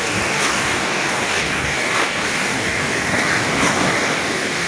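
Small sea waves washing onto a sandy beach: a steady hiss of surf.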